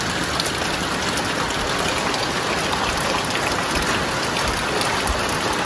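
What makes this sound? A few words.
rain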